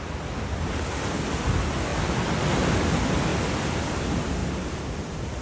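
Ocean surf: waves breaking and washing up the beach, swelling to its loudest about halfway through and easing off toward the end, with wind rumbling on the microphone.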